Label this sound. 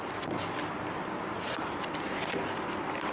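cardboard box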